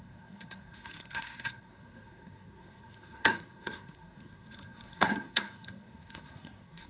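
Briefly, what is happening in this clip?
Kitchen tongs clacking against a stainless steel pot while chicken pieces are dipped in sauce: a few sharp clicks.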